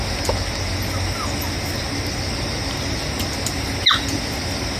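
A puppy gives one short, high yelp that drops quickly in pitch, about four seconds in, as a grown dog mouths its head in play.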